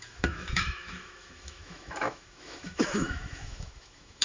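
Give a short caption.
Metal tools clinking and knocking: steel washers, nuts and spanners being handled around a homemade threaded-bar bearing press set in a bicycle wheel hub. There are a few separate knocks.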